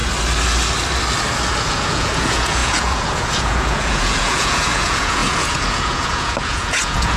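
A cleaver knocks sharply a few times on a wooden cutting board as raw pork is sliced, over a steady low outdoor rumble.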